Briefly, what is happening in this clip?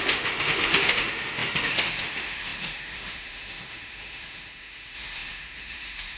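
New York City Subway 7 train of R188 cars running through the elevated station without stopping.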